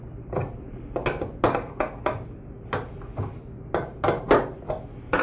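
Steel wrench clicking and clinking against a pressure washer pump's thermal relief valve as the valve is loosened: about a dozen irregular sharp metallic knocks, the loudest clank near the end.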